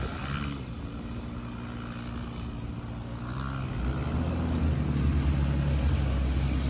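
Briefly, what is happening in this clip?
Mitsubishi Triton ute's engine revving hard while the ute is bogged in soft beach sand.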